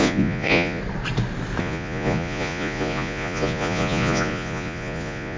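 Soapy sponges squeezed in a plastic basin by rubber-gloved hands: soft, irregular wet squishing and crackling of detergent foam. It is preceded by a brief swish and a sharp click about half a second in.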